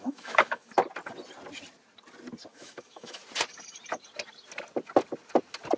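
One-handed plastic bar clamps being squeezed tight on a glued wooden frame: irregular sharp clicks and clacks from the trigger ratchet and from the clamps knocking against the wood.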